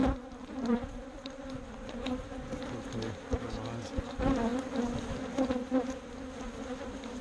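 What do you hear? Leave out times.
Honey bees buzzing around open hives: a steady hum that swells and fades as bees fly close. Scattered short knocks are heard throughout.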